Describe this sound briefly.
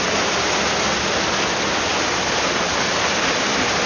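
Narrow waterfall plunging into a rock pool: a steady, loud rush of falling water splashing into the pool.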